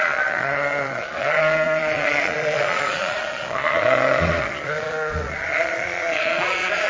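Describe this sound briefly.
A barnful of Poll Dorset ewes and lambs bleating at feeding time, many overlapping calls at once with no break. A few dull thumps sound now and then.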